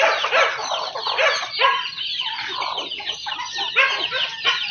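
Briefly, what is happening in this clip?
A flock of chickens clucking and squawking without pause as they crowd in to feed.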